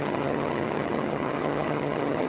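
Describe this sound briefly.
Steady cabin noise of a JetBlue Airbus A320 in flight, heard from a window seat beside its IAE V2500 turbofan: an even rush of engine and airflow with a faint steady whine on top.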